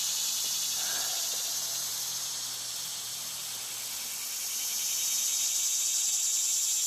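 Cicadas singing in the summer trees, a steady high-pitched chorus that swells to its loudest about two-thirds of the way through.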